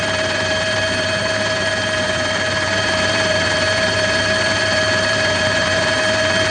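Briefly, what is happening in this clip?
Steady mechanical drone of a helicopter's turbine and rotor, with constant whining tones over an even rushing noise, picked up on the broadcast's live sound.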